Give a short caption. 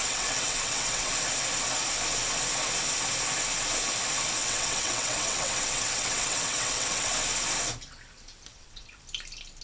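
Water rushing into an LG AiDD direct-drive front-loading washing machine through its inlet valve.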